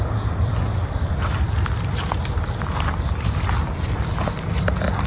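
Footsteps on a gravel path strewn with dry leaves, coming as quick irregular steps from about a second in, over a steady low rumble.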